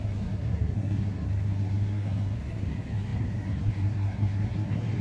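Classic car engine running at a low idle as the car creeps forward slowly, a steady low rumble.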